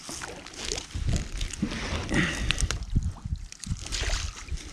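Water splashing and dripping as a gillnet is worked in over the bow of a metal boat, with irregular low knocks and thumps on the hull and deck and a few sharp clicks.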